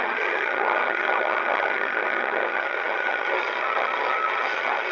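CB radio receiver hissing with static while an incoming signal holds the squelch open and moves the signal meter needle, with a faint steady whistle running through the noise.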